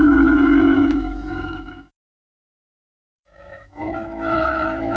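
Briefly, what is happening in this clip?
Two long, drawn-out animal calls at a steady pitch.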